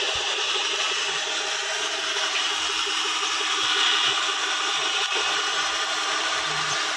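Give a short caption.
Small electric motor running with a steady whine, driving the hydraulic tipping cylinder of a model tractor trolley as the tipper bed moves.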